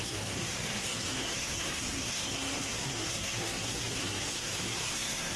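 Heavy rain beating on a moving car's roof and windshield, heard from inside the cabin as a loud, steady hiss.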